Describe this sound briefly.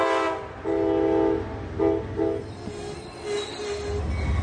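Locomotive air horn sounding several blasts, two longer ones and a short one.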